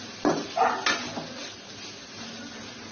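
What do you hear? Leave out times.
Shredded dried fish frying in a metal kadai with a steady sizzle, while a metal ladle stirs it and knocks and scrapes against the pan in sharp clinks.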